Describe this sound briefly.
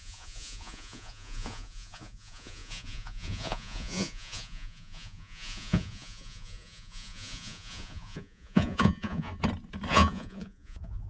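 Dishes and cutlery clinking and gear being knocked about and packed away while a camper van's kitchen is cleaned out, with bits of running water.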